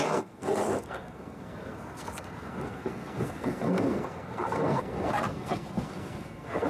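Old Dometic rooftop heat pump unit being scooted across a fiberglass RV roof: two loud scrapes right at the start, then shorter scrapes and bumps, and a sharp knock near the end.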